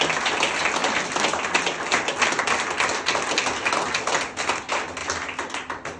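Audience clapping and applauding, dense and irregular, tapering off and stopping near the end.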